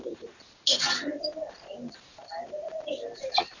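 A bird calling faintly in the background in low, wavering notes, with a short burst of noise about a second in.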